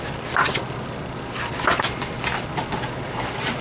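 Paper book pages being handled and turned: a few brief, faint rustles and light taps, the sharpest about half a second in and two more close together near the two-second mark.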